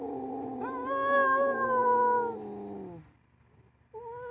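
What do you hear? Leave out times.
Dog howling: two long howls with a short break between them.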